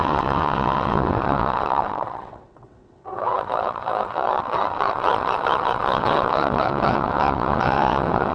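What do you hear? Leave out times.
Feiyue FY03 Eagle-3 RC truck's electric motor and gear drive whining as it drives, with tyre and chassis rattle over wet paving stones.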